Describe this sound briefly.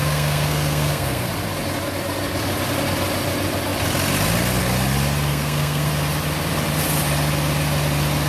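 Diesel engines working hard while a Yanmar AW82V combine harvester, bogged down in deep mud, is pulled out on a chain.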